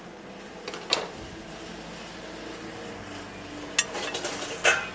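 Kitchen utensils knocking on a work surface: three short, sharp knocks, about a second in, at four seconds and a louder one near the end, over a low steady hum.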